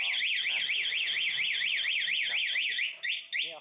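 Aftermarket motorcycle anti-theft alarm siren wailing loudly in fast up-and-down sweeps, about four a second. It is set off by a fake key pushed into the ignition and turned while the alarm is armed. Near the end it breaks into a few short chirps and cuts off.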